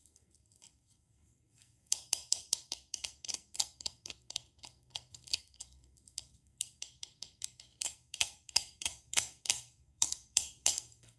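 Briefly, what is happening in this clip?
Knife cutting through fresh fruit and vegetables.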